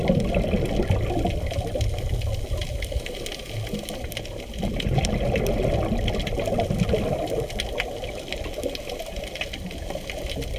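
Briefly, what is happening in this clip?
Scuba diver's breathing heard underwater through a camera housing, muffled.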